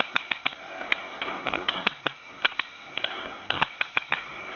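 Paintball markers firing in an exchange of shots: a dense, irregular string of sharp pops, about four a second, some coming in quick pairs.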